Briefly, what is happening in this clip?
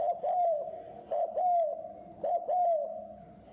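Spotted dove cooing fast and repeatedly.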